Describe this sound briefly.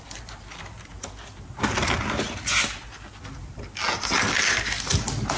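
Paper pages of a comb-bound booklet being leafed through.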